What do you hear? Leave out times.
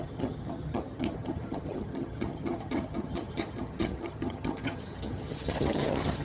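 Fingernails scratching and picking at a DTF heat-transfer print on fabric: a quick, irregular run of small scratches as the print is worked loose.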